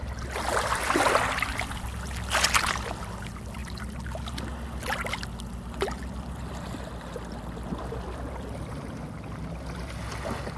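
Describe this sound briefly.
Small sea waves lapping onto a sandy beach, each wash rising and falling away.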